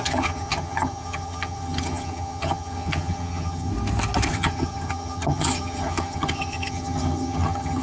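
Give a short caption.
Irregular small clicks and rattles of a plastic wiring-harness connector being handled and worked into place behind a car headlight, over a steady hum.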